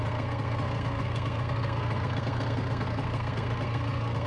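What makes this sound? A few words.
motorcycle engine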